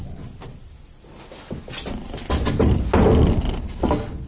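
A long wooden plank knocking and scraping against a wooden railing as it is lifted and shifted in its place, a run of hollow knocks with the loudest clatter a little past three seconds in.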